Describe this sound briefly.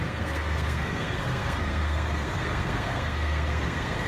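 Airflow continuous carbonization furnace running: steady industrial machinery noise with a low rumble that swells and fades unevenly and a thin steady high tone.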